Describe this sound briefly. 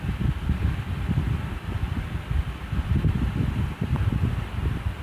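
Air buffeting the microphone: an irregular, fluttering low rumble with a faint steady hiss above it.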